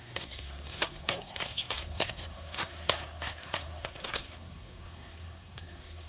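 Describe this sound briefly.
Tarot cards being handled and shuffled.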